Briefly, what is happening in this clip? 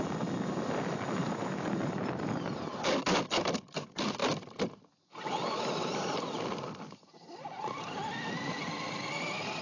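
Radio-controlled truck driving over pavement, heard from a camera mounted on it: a steady rough rumble of tyres and drivetrain, with the motor's whine gliding up and down in pitch as it speeds up and slows.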